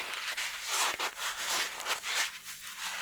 Sound effects > Objects / House appliances
OBJPack Foam
Handling, crushing and tearing expanded polypropylene packaging foam in my hand in a small office environment.